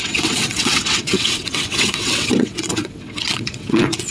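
Wet fish being handled and dropped into a plastic bucket already full of fish, with scraping and rubbing against a styrofoam cooler. Two louder thumps come about two and a half and four seconds in.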